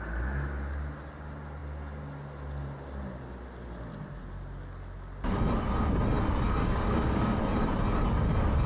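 A low motor hum whose pitch shifts and falls away. About five seconds in it cuts suddenly to loud wind rush and rolling noise from a mountain-bike-mounted camera while riding.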